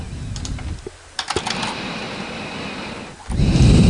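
Computer keyboard being typed on: about half a dozen separate key clicks in the first second and a half, as a short word is entered.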